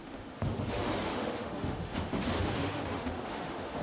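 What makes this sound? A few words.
kayak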